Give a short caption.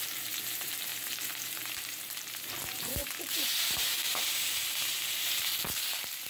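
Garlic and onion sizzling in a stainless steel skillet. A spoon stirs them and now and then clicks and scrapes against the pan.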